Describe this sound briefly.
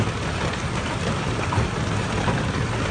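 Hail and rain pelting a lawn and a wooden fence: a steady, dense hiss shot through with countless small clicks of hailstones striking.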